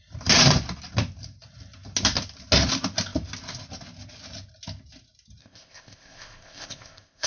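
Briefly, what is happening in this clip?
Woven panel of an old bathroom shelf being ripped off its frame by hand: irregular bursts of crackling and tearing, with handling knocks as the shelf is turned.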